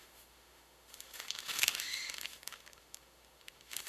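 Plastic bag and folded paper slip rustling and crinkling as a number slip is pulled out and unfolded, starting about a second in and loudest around the middle.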